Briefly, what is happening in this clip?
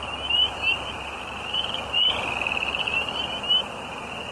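Night chorus of frogs: many overlapping high-pitched chirping calls repeating without pause.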